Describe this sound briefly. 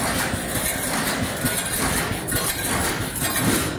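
Wire mesh welding machine running: a continuous mechanical clatter of metallic knocks and clinks.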